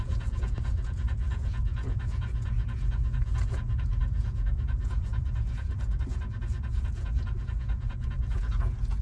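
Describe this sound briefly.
Nursing mother dog panting steadily, open-mouthed, over a steady low rumble.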